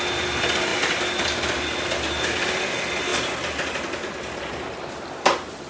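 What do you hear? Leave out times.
Cellophane wrapping on flower bouquets crinkling as they are handled and put down.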